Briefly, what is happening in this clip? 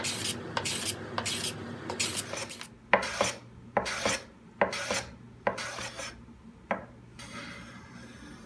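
Hand tools working a mahogany board.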